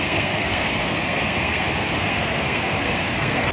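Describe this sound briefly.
Niagara Falls' falling water making a steady, even rushing roar.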